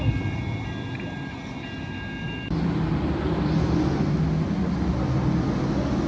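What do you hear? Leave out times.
A VLT light-rail tram passing close by, its electric drive whine slowly rising in pitch as it moves.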